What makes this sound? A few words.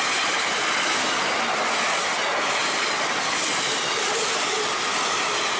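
freight train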